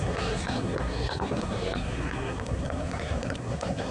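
Distant voices of players calling across an open cricket field over a low rumble, with a scattered string of sharp clicks, the loudest about one and a half seconds in.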